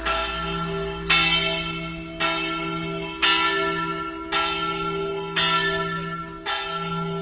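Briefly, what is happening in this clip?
Large bronze church bell, tuned to E slightly sharp and cast by Giovanni Battista De Poli in 1921, swung in the Friulian style.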